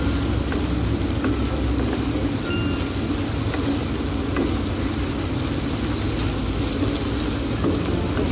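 Salted squid, jengkol and tempe stir-fry sizzling in a wok while a wooden spatula stirs it, with a couple of sharper clicks of the spatula against the pan, about halfway and near the end.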